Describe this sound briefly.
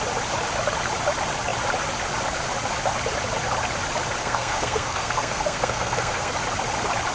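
Running water of a stream, trickling steadily.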